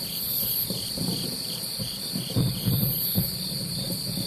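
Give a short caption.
Distant fireworks booming as dull, irregular low rumbles, the loudest sounds here. Under them runs a steady insect chorus.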